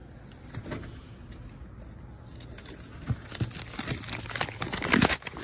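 Papers and a large mailing envelope being handled and rummaged through: irregular rustling and crinkling that starts faint, turns busier about two and a half seconds in, and is loudest about four and a half seconds in.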